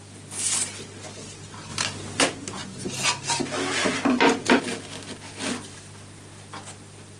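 A thin wooden board being handled on a table-saw crosscut sled with the saw switched off: a brief scrape about half a second in, then a run of light wooden knocks and taps as the board is lifted and set back down against the fence, the sharpest knocks a little after three and a half seconds in.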